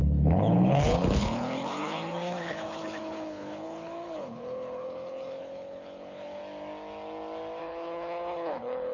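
Nissan 370Z and Lexus GS engines held at high revs on the line, then launching hard about half a second in with a brief squeal of tyres. The engines pull away with their pitch climbing, dropping sharply at an upshift about halfway through and another near the end, and grow fainter as the cars race off.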